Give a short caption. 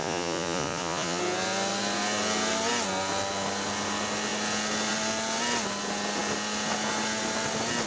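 Racing motorcycle's high-revving engine heard from the rider's seat, its pitch climbing in steps through the gears and falling away under braking, several times over.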